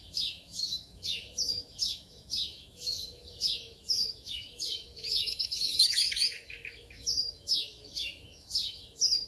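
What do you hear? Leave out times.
Birds chirping.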